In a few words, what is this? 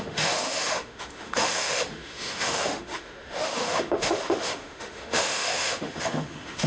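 hand plane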